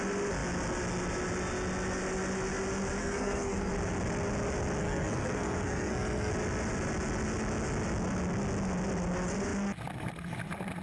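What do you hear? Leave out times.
Onboard sound of a Formula F race car's 1600 cc four-cylinder engine at racing revs, its pitch falling as the driver slows for corners and climbing again as the car accelerates away.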